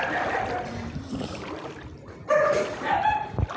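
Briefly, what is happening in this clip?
A dog barking and yipping in two bouts.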